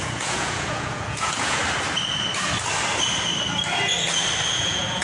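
Badminton rally: court shoes squeaking in short high squeaks on the court floor as the players move and lunge, with sharp racket hits on the shuttlecock. Voices chatter in the background.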